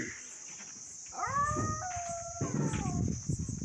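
A steady high drone of insects, with a drawn-out animal call of about two seconds starting one and a half seconds in. The call rises, holds, then breaks into a falling tone.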